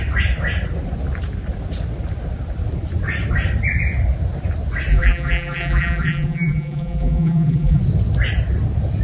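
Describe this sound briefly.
Outdoor ambience of birds and insects.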